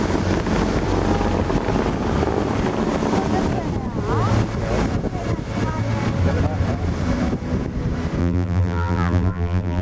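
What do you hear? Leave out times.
Loud, steady rush of water from the Fountains of Bellagio's jets spraying up and falling back into the lake, with wind buffeting the microphone. Onlookers' voices chatter over it.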